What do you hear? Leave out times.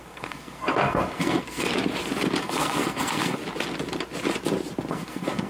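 A fabric tool bag being handled: straps and cloth rustling and crinkling in irregular bursts.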